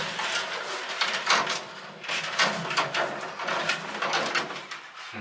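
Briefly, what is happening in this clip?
Corrugated aluminium air duct crinkling and scraping as it is twisted and pushed onto a stove's outlet, in a run of irregular rustles and scrapes.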